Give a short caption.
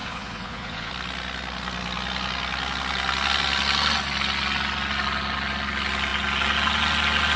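Diesel engine of a 400 hp Fendt 824 tractor working hard under load while hauling a loaded three-axle trailer, its note rising and falling with revs as it passes.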